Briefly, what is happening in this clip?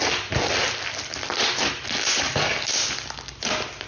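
Hands squeezing, folding and pressing glossy slime studded with small beads, giving clusters of wet crackling and popping clicks.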